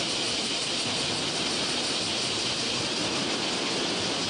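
Distant EF210 electric locomotive and its freight train approaching on the line, a low rumble that grows slightly, under a louder, steady high-pitched hiss.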